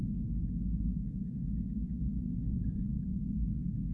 contact microphones on a fence at the beach. grand drone:)
Kandanos Selinos, Greece